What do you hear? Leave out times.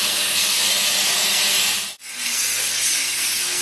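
Metal-repair shop sounds cut together in quick succession.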